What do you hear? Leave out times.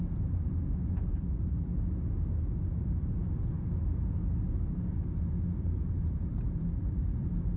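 Cabin noise of an Airbus A321-200 at takeoff thrust, heard from a window seat over the wing.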